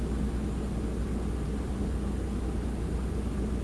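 Steady low hum and hiss of the International Space Station's cabin background, the ventilation and equipment fans, carried over the live space-to-ground audio feed.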